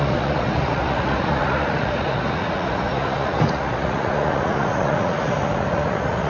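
Steady jet noise from a Boeing 747's four engines on landing approach as it comes in low over the runway, with a faint steady whine and a low rumble. One short thump about halfway through.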